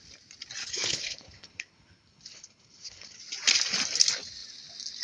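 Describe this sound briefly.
Footsteps crunching and sloshing through wet snow and slush, with heavy breathing from the walker.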